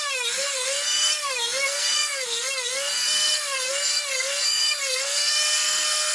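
Dremel rotary tool with an abrasive cutoff disc grinding the point of a brad point into a metal drill bit. Its high whine dips in pitch and recovers about twice a second as the disc bites into the bit and lets go, with a short steady stretch of free running near the end.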